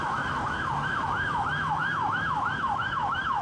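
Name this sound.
siren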